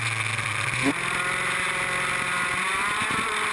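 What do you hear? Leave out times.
Go-kart engine heard from on board the kart, revving up along the straights and dropping off into the corners.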